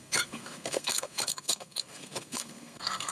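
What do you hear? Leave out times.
Rusty small steel saw parts clinking and rattling against each other and a glass bowl as they are handled.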